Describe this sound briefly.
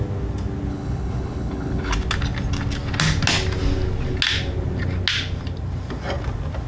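Scattered sharp plastic clicks and knocks as Corsair Vengeance DDR4 memory sticks are handled and pushed into a motherboard's RAM slots, several coming in quick pairs.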